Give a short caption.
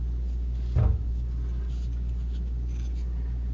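Fishing line being tugged tight on a pair of knot-puller handles: faint scratching and ticking of line and handles.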